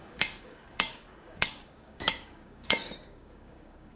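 Hammer blows driving a steel drift through the punched eye of a red-hot steel bar on the anvil. Five sharp metallic strikes come about 0.6 s apart, each ringing briefly, then stop a little before the end as the drift goes through.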